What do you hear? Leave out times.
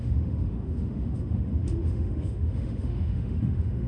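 Freight cars of a long train rolling past on the rails: a steady low rumble, with a few brief high squeals from the wheels.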